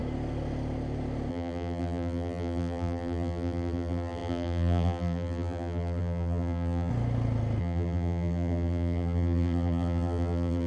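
Polaris Sportsman 500 HO ATV's single-cylinder four-stroke engine running steadily while riding. Its note dips briefly about halfway through, then comes back up.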